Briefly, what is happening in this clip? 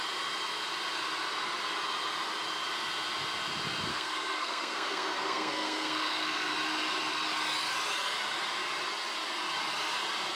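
Handheld hair dryer running steadily and loudly on its highest fan speed with medium heat, its tone shifting slightly a couple of times as it is moved around the head.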